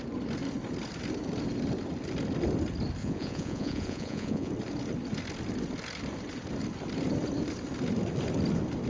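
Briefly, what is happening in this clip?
Bicycle rolling over a brick-paved street, heard from a camera mounted on the bike: a steady rumble of the tyres on the pavers with small rattles from the bike.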